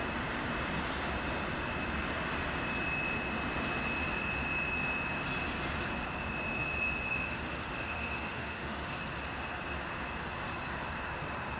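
CSX intermodal freight train rolling away on the rails: a steady rumble of wheels on track that eases slightly in the second half, with a thin, steady high-pitched squeal above it.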